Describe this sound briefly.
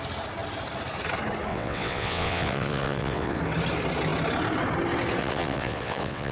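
Miniature toy vehicles running with an engine-like sound.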